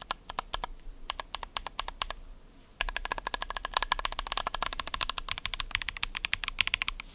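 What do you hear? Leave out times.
Typing on a KUIH60 aluminium-case 60% mechanical keyboard with KTT Matcha tactile switches, a PC plate and SA-profile keycaps.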